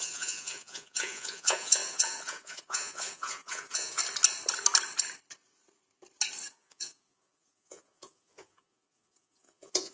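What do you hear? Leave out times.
Hand mixing thick fenugreek-and-rice dosa batter in a stainless steel pot before it is left to ferment.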